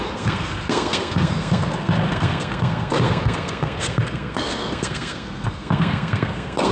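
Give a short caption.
Tennis serve and rally on an indoor court.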